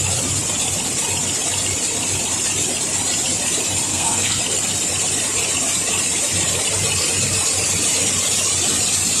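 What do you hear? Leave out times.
Multi-head needle loom weaving polypropylene and polyester webbing tapes, running steadily at speed: a dense, fast mechanical chatter with a steady high-pitched hiss above it.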